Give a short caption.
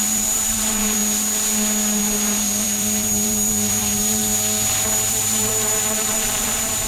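E-flite Blade mCP X micro RC helicopter with an HP05 brushless main motor, heard from its own onboard camera: a steady high motor whine over the drone of the rotor.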